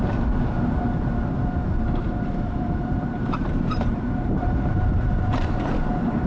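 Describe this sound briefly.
A car driving on a rough road: steady low road and engine rumble with scattered knocks and rattles over bumps.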